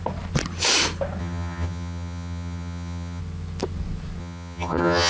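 A steady low electrical hum, with a few isolated sharp clicks and a short rustle about a second in, and another rustle building near the end.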